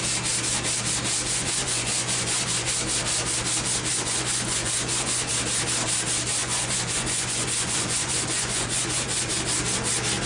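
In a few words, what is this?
sandpaper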